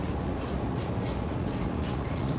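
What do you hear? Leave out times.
A small hand wire cutter from a floral kit being worked on wire.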